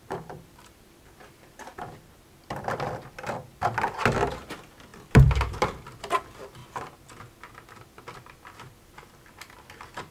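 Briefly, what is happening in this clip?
Thin clear plastic packaging trays being handled and pulled apart: irregular crinkling, clicking and tapping of the plastic.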